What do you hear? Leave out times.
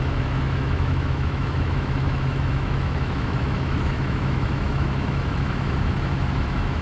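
A convoy of diesel farm tractors, John Deeres among them, driving slowly past one after another, engines running steadily. A whine rises and falls a few times as they go by.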